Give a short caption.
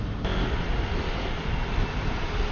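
Honda PCX scooter's single-cylinder engine running while riding in road traffic, with steady road and wind noise.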